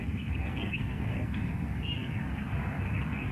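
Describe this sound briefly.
A few faint, short bird chirps over a steady low outdoor rumble.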